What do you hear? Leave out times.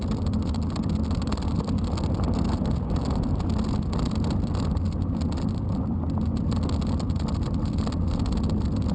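Wind buffeting an action camera's microphone on a moving mountain bike, with the tyres rolling over a dirt road: a steady low rumble.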